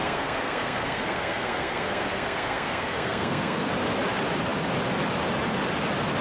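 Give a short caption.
Rapids and falls of the Chicoutimi River running high in flood: a loud, steady rush of whitewater.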